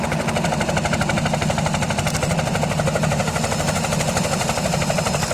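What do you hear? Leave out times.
Bell 47 helicopter with a Soloy turbine conversion flying with a sling load: rapid rotor blade chop over a steady high turbine whine.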